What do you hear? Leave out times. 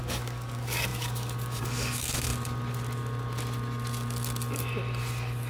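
Handling noises from a foam egg incubator and its plastic egg tray as eggs are moved in and out.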